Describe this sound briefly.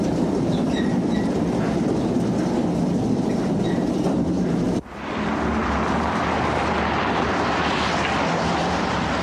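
Train running on rails.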